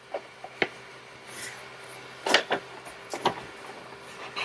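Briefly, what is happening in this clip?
A sheet of paper being slid and rubbed between the print bed and nozzle of a Creality Ender 3 V2 Neo 3D printer: short scratchy rubs and taps, a paper-friction check of the nozzle height while leveling.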